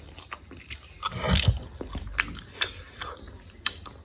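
A person eating spicy instant noodles close to the microphone: slurping a strand and chewing, with many short scattered clicks and one louder, fuller sound about one and a half seconds in.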